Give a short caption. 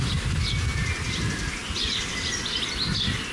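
Birds chirping and singing in the background of a quiet rural spot.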